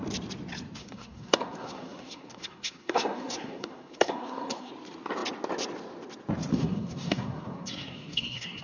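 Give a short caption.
Tennis rally on an indoor hard court: racquets striking the ball, the ball bouncing, and players' shuffling footsteps.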